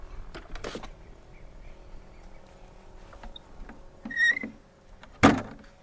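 A plastic crate of potatoes knocks down onto a wooden trailer deck, then a wheelbarrow clatters as it is grabbed and moved off, the loudest knock about five and a half seconds in. A brief high-pitched sound comes a second or so before it.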